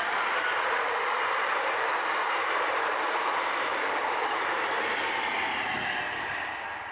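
RENFE S-450 double-decker electric commuter train passing close by, a steady rush of wheel and running noise that begins to fade near the end as the train draws away.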